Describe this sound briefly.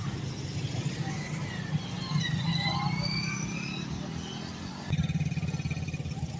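Several small motorcycles running and riding past close by, their engines a steady low drone.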